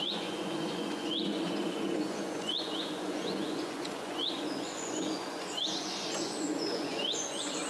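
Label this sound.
bird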